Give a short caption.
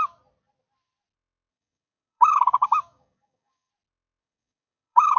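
Zebra dove (perkutut) cooing.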